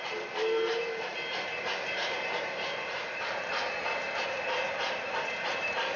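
O-gauge model steam locomotive's onboard sound system blowing its whistle, a long blast cutting off right at the start and a short blast about half a second in, then steady chuffing at about three beats a second over the rumble of the train running on three-rail track.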